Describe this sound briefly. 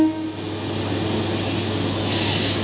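MEMU electric passenger train running steadily, with two short horn blasts.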